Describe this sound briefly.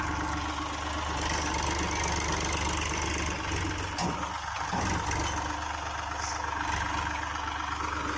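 Massey Ferguson 245 DI tractor's three-cylinder diesel engine running steadily under load, pulling a heavily loaded trolley.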